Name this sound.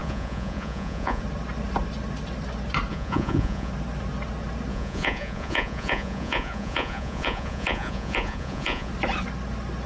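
knife chopping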